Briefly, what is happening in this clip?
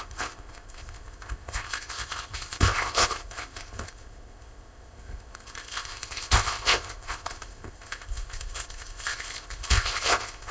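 Foil Panini Prizm basketball card packs being torn open and crinkled by hand, one after another.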